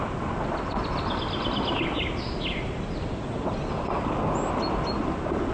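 Moose splashing through lake shallows: a steady wash of splashing water with scattered thuds. A bird sings a descending run of notes from about half a second in, and gives a few short chirps near the end.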